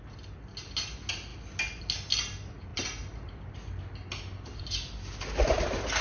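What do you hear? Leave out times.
Pet parrots on a wooden perch stand.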